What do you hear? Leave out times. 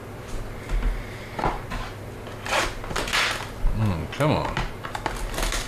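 Plastic crinkling and rustling in irregular bursts as trading cards are handled, slid into plastic sleeves and holders, and stacked.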